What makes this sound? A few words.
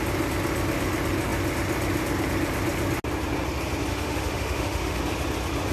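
truck engine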